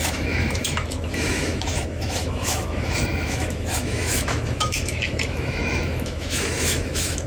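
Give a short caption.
Silicone pastry brush stroking egg wash over a raw puff-pastry pie crust: soft, repeated rubbing strokes, with a few sharp clicks along the way.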